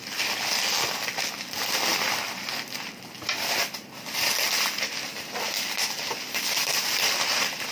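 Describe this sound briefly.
Plastic packaging crinkling and rustling as a cardboard box is unwrapped from bubble wrap and clear plastic film, with irregular sharp crackles and snaps.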